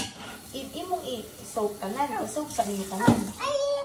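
Dishes clinking and clattering in a stainless steel sink with water splashing as they are washed, a sharp clatter at the start and another near the end. A child's voice chatters over it.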